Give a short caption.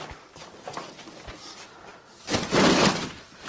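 Old rubber car tyres being rolled across a straw-strewn earth floor and set down, giving a string of dull thuds and scrapes, about six in all, with footsteps between.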